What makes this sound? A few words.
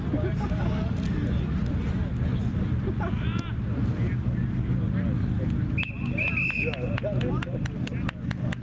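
whistle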